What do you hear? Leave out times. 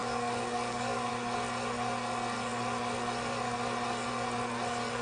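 Smeg 5-quart, 600-watt stand mixer's motor running at a steady hum, its dough hook kneading a heavy bread dough in the steel bowl.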